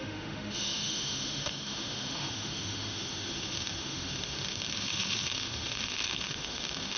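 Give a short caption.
TIG welding arc on 1.5 mm brass at 100 amps under shielding gas.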